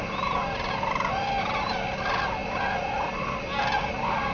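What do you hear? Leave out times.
A large flock of waterbirds calling without pause, with many short calls overlapping one another.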